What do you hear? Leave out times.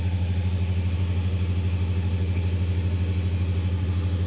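Large natural gas engine-generator running steadily while supplying about 300 kW to the grid: a constant deep drone at one unchanging pitch.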